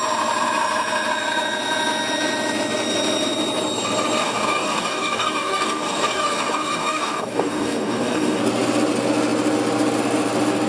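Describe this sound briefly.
Band saw running and cutting through the thin wooden sides of a box, a steady whine with saw noise. Late on, a few sharp knocks.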